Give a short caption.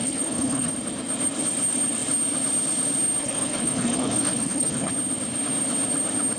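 Bell 206L LongRanger helicopter running on the ground, its Allison 250 turboshaft and turning main rotor making a steady, loud sound.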